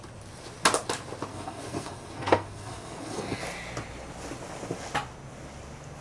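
Bedding and pillows rustling, with a few soft knocks, as a person shifts and settles on a bed, over a faint low hum.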